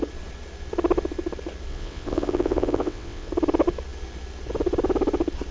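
Guinea pig purring in five short bursts, each a rapid run of pulses, over a low hum.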